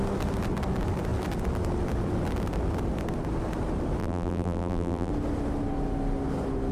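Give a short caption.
Kawasaki Z900's inline-four engine running hard at highway speed, its pitch sliding down and climbing again with the throttle, over steady wind rush.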